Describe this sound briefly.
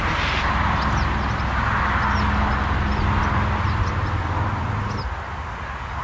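Small birds chirping over a steady rushing hiss.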